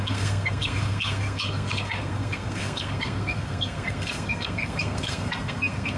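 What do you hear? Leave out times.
Birds chirping and calling in many short, quick notes, coming in busier clusters at times, over a steady low hum.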